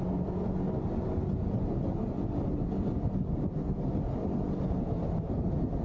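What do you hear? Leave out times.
Maxi-scooter riding at road speed: its engine running steadily under a loud, constant rush of wind on the microphone, the engine note drifting slightly up and down.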